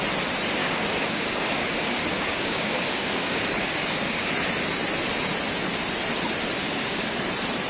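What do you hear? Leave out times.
A large, swollen, silt-laden river in spate rushing through rapids: a loud, steady wash of turbulent water.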